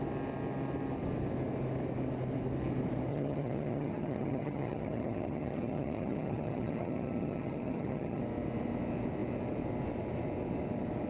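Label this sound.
airplane engine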